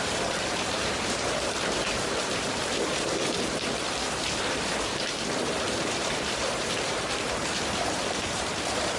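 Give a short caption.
Steady rain falling on a flooded paved street, with fine drop splashes throughout.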